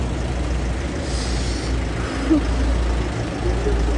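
Wind rumbling on the phone's microphone, a low steady buffeting, with a short hiss about one and a half seconds in.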